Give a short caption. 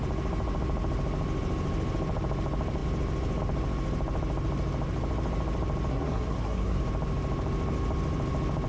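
Helicopter in flight: steady turbine and rotor noise with a constant low hum and a thin higher tone, unchanging throughout.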